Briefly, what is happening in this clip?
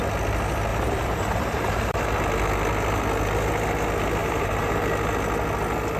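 Diesel engine of earthmoving machinery running steadily.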